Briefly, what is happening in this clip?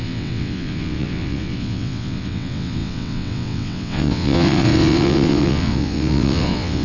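Racing motorcycle engines idling on the starting grid.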